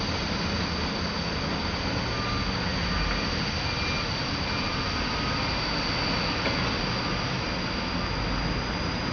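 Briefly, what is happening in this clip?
Heavy diesel dump truck traffic rumbling steadily, with a steady high thin whine running above the rumble.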